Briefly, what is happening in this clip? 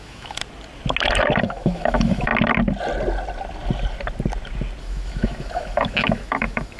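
Underwater sound through a submerged camera's microphone: clusters of bubbling and knocking over a steady low rumble of water under a waterfall.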